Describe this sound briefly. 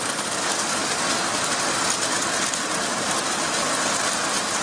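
Heavy rain with hail pelting down during a storm: a loud, steady, dense patter of impacts that does not let up.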